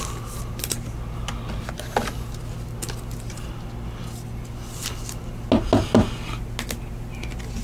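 Light clicks and faint rustling from a trading card being handled and slid into a soft plastic penny sleeve, then three sharp taps in quick succession about six seconds in.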